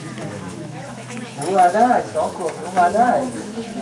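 Speech: a woman talking close by, with other people's voices around her; the first second and a half is quieter.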